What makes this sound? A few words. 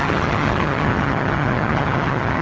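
wind noise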